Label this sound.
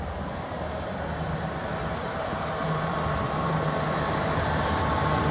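freight train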